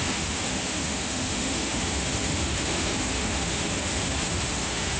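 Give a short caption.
Heavy rain falling steadily in a downpour.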